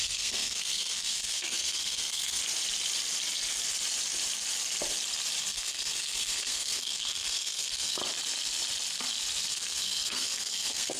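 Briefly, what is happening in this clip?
Food frying in hot oil in a wok.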